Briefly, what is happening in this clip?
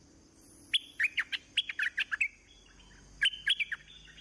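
A decoy bulbul singing.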